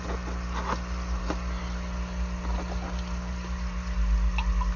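Steady hum of the air pump aerating a deep-water-culture hydroponic reservoir, with faint bubbling of water from the air stone. A few light plastic knocks and a low rumble about four seconds in as a net pot of clay pebbles is handled and lifted from the lid.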